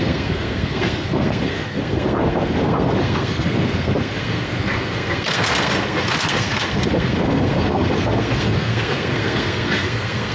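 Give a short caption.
A train running over the rails, heard from on board: a steady rumble of the wheels with scattered clicks from the track.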